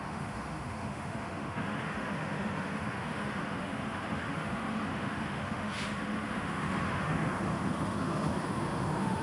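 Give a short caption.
Two MAPP gas torches firing into a small crucible furnace, a steady hiss of flame as the crucible heats to melt gold.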